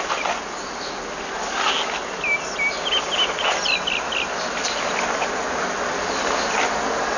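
Outdoor ambience: a steady hiss with a run of short, high-pitched chirps about two seconds in, and a few faint clicks.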